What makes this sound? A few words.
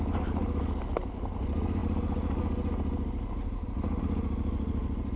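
motorcycle engine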